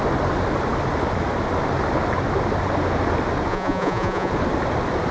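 Flowing river water, a steady low rush.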